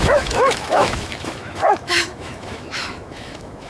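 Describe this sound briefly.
A thud.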